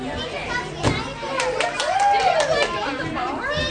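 Many children's voices and chatter fill a large gymnastics hall, with one child's high call about halfway through. A few sharp knocks come through the middle.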